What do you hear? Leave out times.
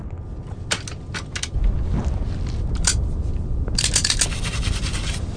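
Hands handling small metal gun parts.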